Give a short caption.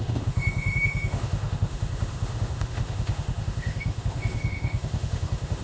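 Small motorcycle engines running steadily at low speed with a rapid low pulsing, working up a rough dirt track.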